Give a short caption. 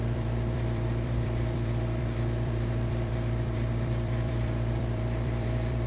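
A steady machine hum with several constant tones, unchanging throughout.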